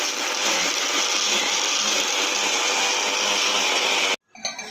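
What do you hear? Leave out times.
Electric mixer grinder with a steel jar running steadily at speed.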